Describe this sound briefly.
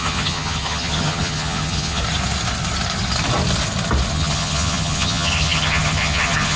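Chicken pieces frying in oil in a frying pan, a steady sizzle, while chopsticks press kitchen paper into the pan to soak up the excess oil.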